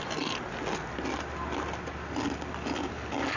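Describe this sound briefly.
Crunchy bites and chewing of crispy pork chicharon (deep-fried pork rinds), many sharp irregular cracks one after another.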